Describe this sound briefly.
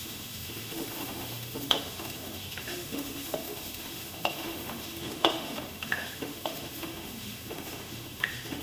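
Paneer cubes sizzling steadily as they fry in butter in a clay kadai.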